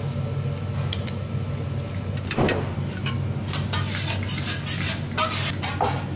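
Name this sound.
dishes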